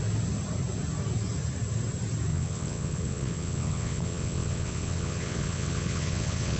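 Steady outdoor background noise: a low rumble under an even hiss, with a faint thin high tone. No distinct calls or sudden sounds.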